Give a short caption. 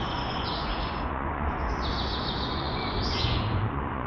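Small songbirds singing in several short bursts of high chirps over a steady rushing noise with a low hum beneath it.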